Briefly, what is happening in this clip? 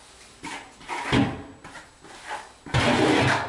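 A hand trowel scraping and spreading thin-set mortar across a floor, in a few separate strokes.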